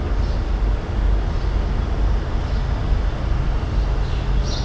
Barreiro, Portugal - Abandoned Train Station
Abandoned Train Station, large reverberant space, people passing, birds, recorded with church-audio binaurals+ zoom H4n